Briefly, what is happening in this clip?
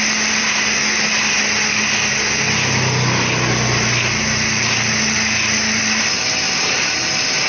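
Electric drill spinning a rivet's steel pin while a file is held against it to taper it into a carburettor needle.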